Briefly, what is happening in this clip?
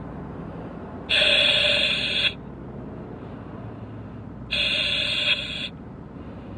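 Breathing through an oxygen mask at a constant rate.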